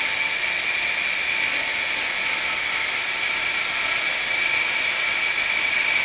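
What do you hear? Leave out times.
Homemade electric-motor-driven band sawmill running steadily, its motor and band blade giving a continuous high whine.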